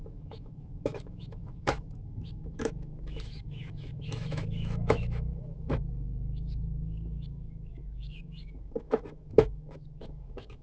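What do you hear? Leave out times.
Hand tools being handled in a moulded plastic tool case: scattered clicks and knocks of plastic-handled screwdrivers and a tester pen against the case's plastic slots.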